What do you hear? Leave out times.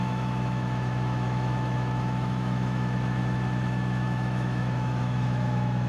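Four-wheel farm tractor's diesel engine running steadily at constant speed, with a steady whine over the engine note.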